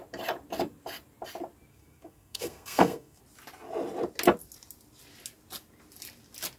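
Hands unpacking and handling the parts of a wax warmer lamp. Packaging rustles, with scattered light clicks and knocks; the sharpest come about two and a half seconds in and again a second and a half later.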